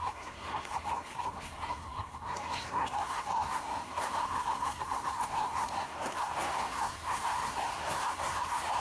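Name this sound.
frying sauce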